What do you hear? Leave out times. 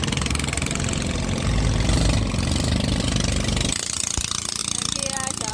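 A small wooden river boat's engine running steadily under way.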